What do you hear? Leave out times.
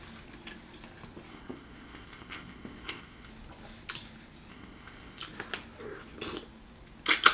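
A person eating seafood-boil shrimp close to the microphone: soft chewing, with scattered short clicks and smacks as food is picked from a bowl of sauce.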